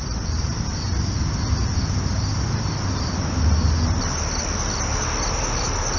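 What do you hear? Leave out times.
Evening chorus of crickets and other insects trilling steadily.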